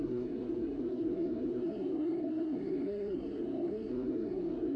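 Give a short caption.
Small 50cc youth quad (ATV) engine running under steady throttle, its drone holding one nearly unchanging pitch throughout, heard close up from on board.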